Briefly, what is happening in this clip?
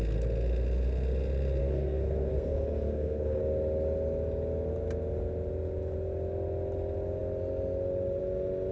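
Car engine and road noise heard from inside a moving car.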